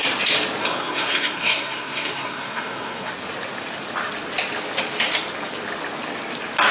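Ground beef and tomato sauce simmering in a frying pan on the stove: a steady low sizzle with scattered small pops and crackles. There is one sharper click near the end.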